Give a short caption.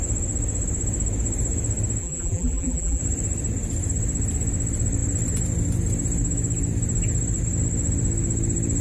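A steady, high-pitched insect drone holds on one unbroken note, over a continuous low rumble.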